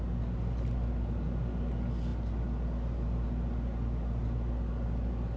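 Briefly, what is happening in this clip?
A steady low hum throughout.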